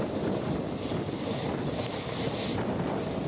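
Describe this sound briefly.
Coaches of an Indian express train running steadily on the track: a constant rumble of wheels on rail, with the click of wheels passing over rail joints.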